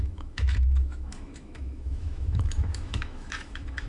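Irregular small plastic clicks and taps from the opened shell of a Trust Rexx vertical mouse being handled and turned over in the hands, over a low handling rumble.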